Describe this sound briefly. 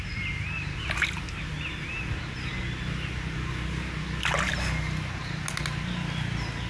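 Outdoor river-bank ambience.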